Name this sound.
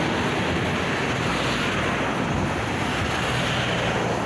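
steam locomotive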